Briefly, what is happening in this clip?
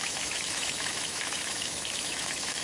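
Whole fish frying in a pan on a canister backpacking stove.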